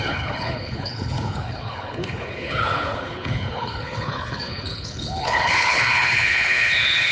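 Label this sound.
scoreboard horn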